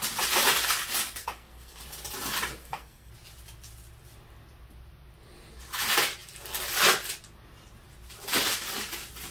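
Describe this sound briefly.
Plastic wrapping crinkling and rustling in irregular bursts as it is peeled off an acrylic storage cabinet.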